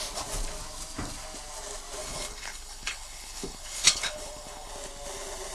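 Plastic sheeting rustling and crinkling as it is handled and pulled back, with a few short clicks and light knocks.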